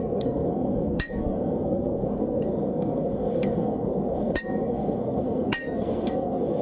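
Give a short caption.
Hammer blows on a flatter held against hot leaf-spring steel on an anvil, each with a short metallic ring.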